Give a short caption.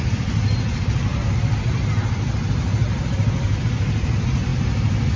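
Go-kart engines idling in a steady low drone.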